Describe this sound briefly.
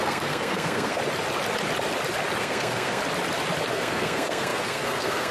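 Steady rushing of running water, like a stream, with a few faint clicks over it.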